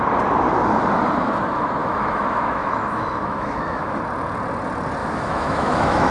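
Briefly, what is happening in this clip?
Road traffic and bus engines.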